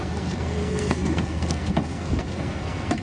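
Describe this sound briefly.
Steady low outdoor rumble and hum with wind on the microphone, and a few faint scattered clicks.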